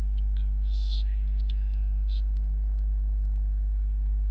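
Loud, steady electrical mains hum with a stack of overtones on the recording, and a few faint clicks of a computer mouse.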